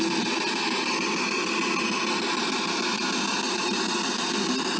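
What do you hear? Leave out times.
Spirit box sweeping the radio band, playing loud, steady hissing static through an external speaker.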